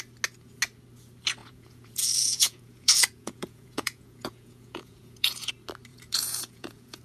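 Plastic LEGO pieces being handled: a run of sharp clicks and taps as bricks are picked up and fitted together, with a few short rustling scrapes.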